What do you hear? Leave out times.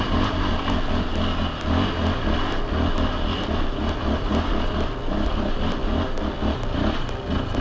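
ATV engine running under load while climbing a rocky dirt hill, with the throttle rising and falling.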